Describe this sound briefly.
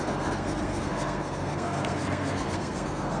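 Crayon rubbed back and forth on paper, colouring in an area: a steady soft scratching.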